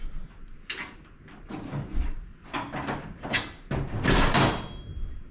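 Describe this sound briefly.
Irregular metallic clunks, knocks and rattles from a K&J collapsible aluminum dog crate and its wheels being handled, as the wheels come off the bottom of the crate and go onto its top.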